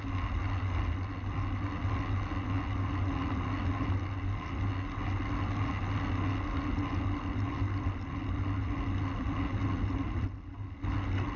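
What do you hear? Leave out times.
Wind rushing over the microphone of a camera riding on a racing road bike at speed.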